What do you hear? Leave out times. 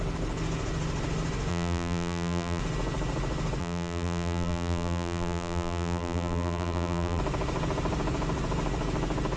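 Helicopter in flight: a steady, loud drone of rotor and engine, with a thin steady whine above it.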